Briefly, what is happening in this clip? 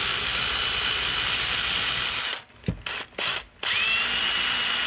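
Electric drill drilling out the flared studs that hold the cover on a heater control panel.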